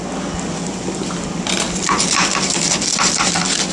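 A metal utensil clicking and scraping against a glass baking dish as a baked bacon bubble is cut and served: a quick, irregular run of sharp taps starting a little before halfway through.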